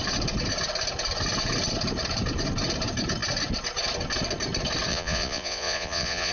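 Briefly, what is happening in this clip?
Excavator-mounted hydraulic vibratory pile driver running as it vibrates a concrete pile down into the ground, over the excavator's diesel engine: a loud, steady mechanical drone with a fast vibrating rattle.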